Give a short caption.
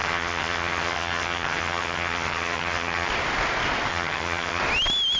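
Audience applauding steadily.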